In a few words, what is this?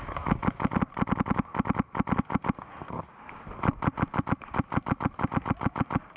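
airsoft gun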